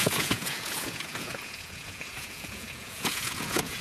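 Rustling and knocking of camping gear being shifted and a tent in a nylon bag pulled out of a car boot's under-floor compartment, loudest in the first moment, with a couple of sharp knocks near the end.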